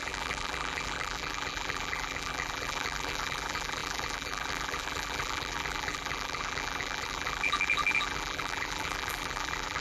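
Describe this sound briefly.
Small battery-powered toy tractor motor and gearing running, a steady buzz.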